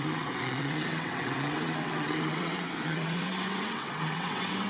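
Off-road 4x4's engine revving hard under load as the vehicle churns through a mud pit, its pitch rising and falling about once a second.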